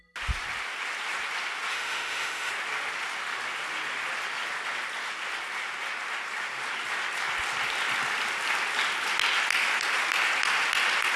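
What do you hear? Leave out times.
An audience applauding, with one person's louder claps close to the microphone.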